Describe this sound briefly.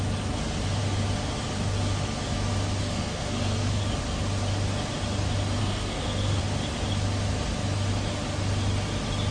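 Twin Tohatsu 250 four-stroke outboard motors running steadily at cruising speed, about 25 mph.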